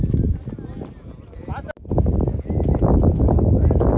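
Wind buffeting the microphone on an open field, a low rumbling rush that gets louder after an abrupt cut about two seconds in.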